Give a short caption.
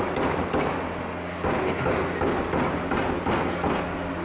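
Repeated hammer blows on a Honda PCX scooter's rear wheel assembly, three quick strikes, a short pause.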